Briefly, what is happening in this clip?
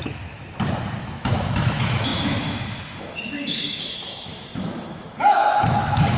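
Basketball bouncing and thudding on a hardwood gym floor during a pickup game, a string of sharp impacts ringing in a large echoing hall, with players' voices calling out in between.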